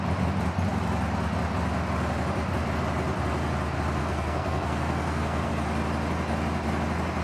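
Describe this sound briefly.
Harley-Davidson XL883 Sportster's air-cooled V-twin engine running steadily.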